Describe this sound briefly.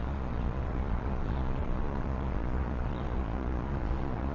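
Steady outdoor background rumble and hiss at an even level, with a few faint, short high chirps now and then.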